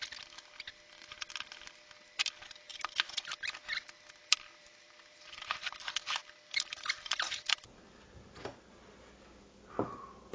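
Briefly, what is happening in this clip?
Clicks, scrapes and light rattles of small plastic and metal parts being handled as a cordless caulking gun is taken apart and its motor and gearbox are lifted out of the housing.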